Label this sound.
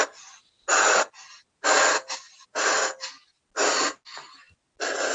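breathing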